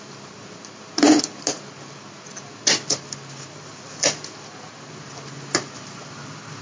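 Plastic food container's snap-on lid being pried open by hand: a series of short, sharp plastic clicks and snaps about a second apart, the loudest about a second in.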